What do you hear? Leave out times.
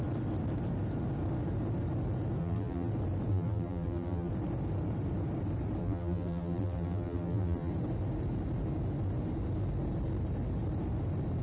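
Avro RJ85's four Honeywell LF507 turbofans spooling up for takeoff, heard from inside the cabin: a faint whine rises steadily in pitch.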